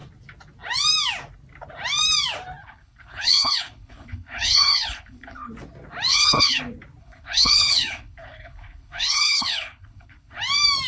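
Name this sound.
kitten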